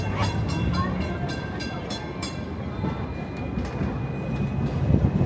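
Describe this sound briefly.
Hong Kong double-decker tram running on its street rails, heard from on board.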